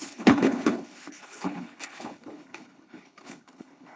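Styrofoam packing and a cardboard box being handled as a controller is worked out of them: a run of knocks and rubbing, loudest about half a second in, thinning out toward the end.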